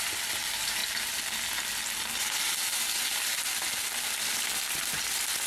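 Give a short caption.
Salmon fillets sizzling as they are laid skin side down into hot olive oil in a frying pan.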